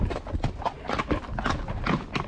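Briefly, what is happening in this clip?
Horse walking downhill on a trail, its hooves clip-clopping in an uneven rhythm of sharp strikes.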